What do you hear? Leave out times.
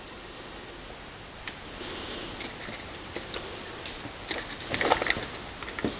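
Light clicks and taps from an artificial eyeball being handled and pressed into the socket of a sculpted head, over a steady hiss. The clicks come scattered.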